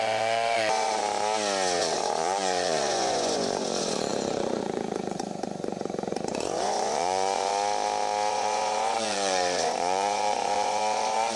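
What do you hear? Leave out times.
Large two-stroke chainsaw ripping lengthwise through bengkirai hardwood.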